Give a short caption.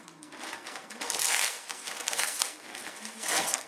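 Staffordshire Bull Terrier puppy rummaging in and tearing at Christmas wrapping paper: crackly rustling in uneven bursts.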